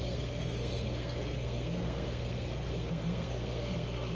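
Steady low electric hum from running aquarium equipment, with a faint hiss.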